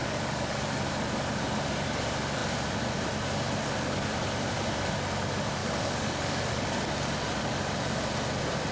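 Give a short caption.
Steady rush of water churning along a wooden boat's hull while she is under tow, with a steady engine drone underneath.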